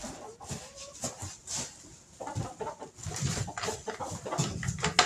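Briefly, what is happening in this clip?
Chickens clucking, mixed with scattered rustling and knocking sounds from handling and movement in the straw of the coop.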